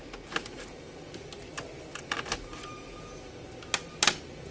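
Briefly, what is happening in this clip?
Scattered sharp clicks and taps of a small screwdriver working the screws in a Dell Inspiron N5050 laptop's metal frame under the keyboard.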